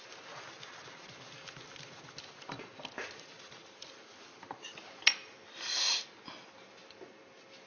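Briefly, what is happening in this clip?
A cloth rubbing and wiping a small cured GM-8300 metal-putty sample against paper on a tabletop, polishing it to bring out a metallic, aluminium-like shine.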